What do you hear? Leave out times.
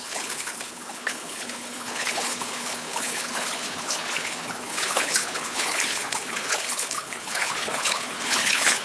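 Feet wading through shallow floodwater, the water sloshing and splashing unevenly with each step.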